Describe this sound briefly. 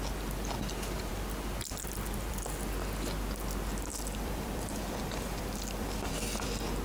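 Close-miked chewing of fried rice eaten by hand, with wet mouth and lip smacks throughout.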